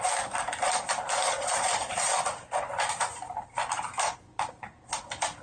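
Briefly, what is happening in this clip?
Paper envelope being torn open and crinkled by hand.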